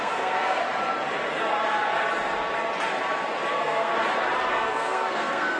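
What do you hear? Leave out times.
Ice hockey arena crowd noise: a steady, even mass of voices from the stands.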